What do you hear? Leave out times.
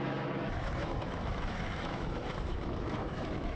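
Skateboard wheels rolling on concrete, with clacks and scrapes as the board hits and grinds a curb during slappy curb tricks.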